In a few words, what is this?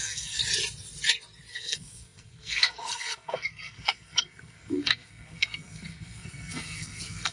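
cooking pot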